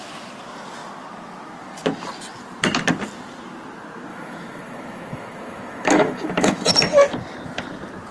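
A few sharp clicks and knocks about two to three seconds in, then a quicker, louder cluster of clicks and rattles around six to seven seconds in.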